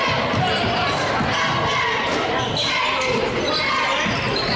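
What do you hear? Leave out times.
A basketball dribbled on a hardwood gym floor during play, under steady crowd chatter and shouting voices, all echoing in a large gymnasium.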